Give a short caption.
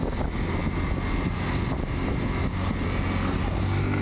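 Motorcycle engine running under way, heard from the rider's seat with wind rushing over the microphone.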